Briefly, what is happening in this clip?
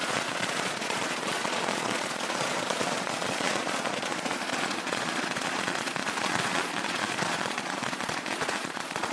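A huge roll of firecrackers burning through on the ground, a dense continuous string of rapid bangs that keeps an even level.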